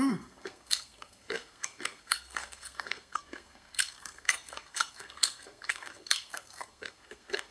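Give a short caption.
Close-miked eating of spicy wide noodles and chicken feet: a steady run of wet chewing, biting and crunching.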